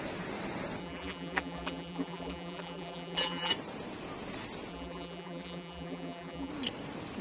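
A steady hiss for about two seconds, then light clicks and taps of a steel spoon and eggs against a steel plate, with a louder metallic clink and brief ring about three seconds in. Near the end an egg is cracked on the plate's rim with a single sharp crack.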